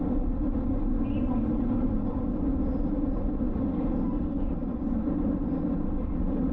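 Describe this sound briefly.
JR West 221 series electric train running between stations, a steady rumble of wheels and running gear heard from inside the car.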